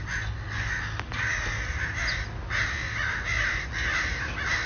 Soundscapes > Nature
Crows screaming at released Great-horn owl 12/06/2024
Crows screaming and attacking released great horn owl
farm, crows